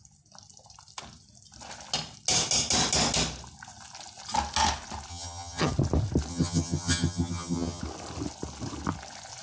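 Mashing and stirring a thin potato curry in an aluminium pot: a cluster of knocks and clinks against the pot a few seconds in, then from about halfway a quick run of wooden-spoon stirring strokes through the liquid, about four a second.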